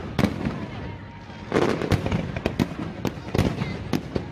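Aerial fireworks shells bursting in quick succession: a run of sharp bangs with crackling, which grows louder and denser about two seconds in. A few faint whistles rise through it.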